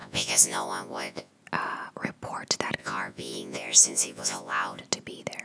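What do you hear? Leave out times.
A woman whispering close to the microphone, her speech broken by small, sharp mouth clicks.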